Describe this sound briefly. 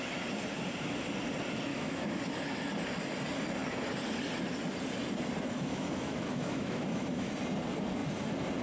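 Electric passenger train running on the track with a steady rumble.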